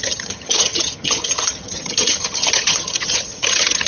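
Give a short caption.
Thin plastic sheet crinkling and rustling in irregular crackles as pounded glutinous rice is pushed and levelled in a plastic-lined bowl with a plastic rice paddle.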